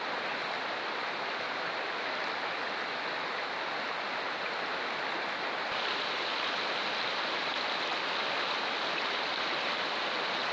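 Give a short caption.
Shallow rocky river rushing and splashing over stones in a steady flow.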